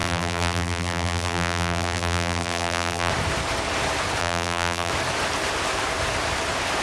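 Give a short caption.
Steady rush of wind and water from a motorboat under way at speed, with a faint steady whine running underneath.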